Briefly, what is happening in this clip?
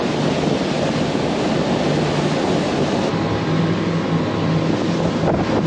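Honda 90 four-stroke outboard motor running at speed, driving the boat on plane, over the rush of the wake and wind on the microphone.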